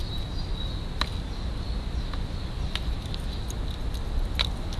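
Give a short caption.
Crows' beaks pecking dried mealworms from a plastic feeder tray.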